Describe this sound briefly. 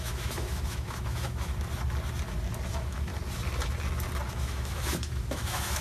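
Latex modelling balloons being handled and pushed through one another by gloved hands.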